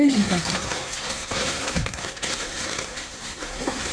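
Thin plastic shopping bags rustling and crinkling as hands rummage in them and pull out groceries, faint and irregular.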